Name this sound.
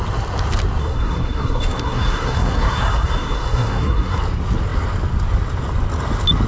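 wind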